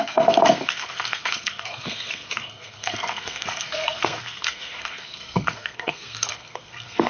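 Mouth sounds of eating rice with spicy fried grasshoppers: chewing, with scattered lip smacks and clicks and a brief louder burst about half a second in.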